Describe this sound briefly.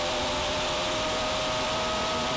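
Brushless motors and propellers of a QAV250 racing quadcopter in flight, heard from its onboard camera: a steady whine of several tones that shift up and down a little, over a steady hiss.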